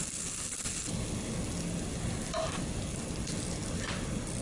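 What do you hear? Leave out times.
Pieces of abura-age (deep-fried tofu) sizzling as they fry in a nonstick frying pan, with scattered clicks and taps as they are laid in and turned with chopsticks.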